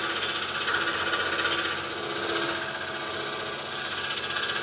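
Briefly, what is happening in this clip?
Scroll saw running, its fine Flying Dutchman puzzle blade reciprocating fast and steadily as it cuts through taped layers of 1/4 inch and 1/8 inch Baltic birch plywood.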